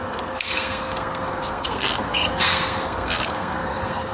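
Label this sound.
hand tools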